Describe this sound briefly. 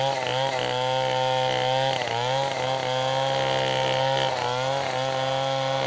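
Stihl MS 070 two-stroke chainsaw ripping lengthwise through a mahogany log at high revs, its pitch dipping and recovering again and again as the chain bogs under load in the cut.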